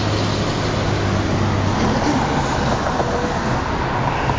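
Street traffic noise: cars passing on a city avenue, over a steady low hum.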